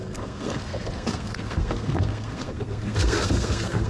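A few knocks and handling noises on a boat deck over a steady low hum.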